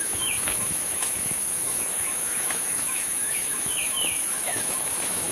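Rainforest ambience: a few short, downward chirps from birds scattered through, over a steady high hiss.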